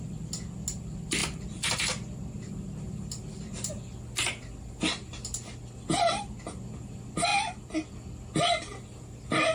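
Scattered sharp clicks of a computer mouse and keyboard. From about six seconds in, a run of short voice-like sounds comes roughly once a second.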